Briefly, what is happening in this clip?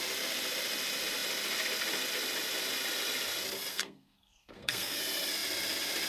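Cordless 20-volt drill running a step bit into the pickup's body panel, opening screw holes up to a quarter inch.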